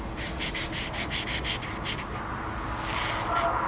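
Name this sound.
marker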